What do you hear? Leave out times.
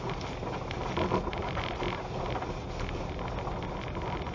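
A vehicle travelling over a rutted dirt road: a steady rumble of tyres on the dirt and gravel and the jolting of the ride.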